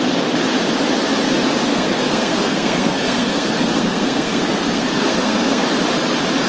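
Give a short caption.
Ocean surf breaking on a beach: a continuous, steady rushing wash of waves.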